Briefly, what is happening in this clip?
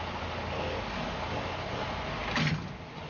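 Semi-truck diesel engine idling steadily.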